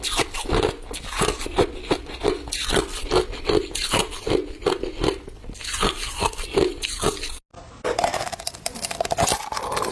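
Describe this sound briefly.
Ice crunched between teeth close to the microphone.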